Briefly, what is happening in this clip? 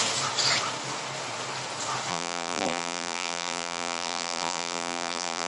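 Wooden slotted spatula stirring and scraping a thick masala paste frying in a non-stick pan, over a faint steady hiss.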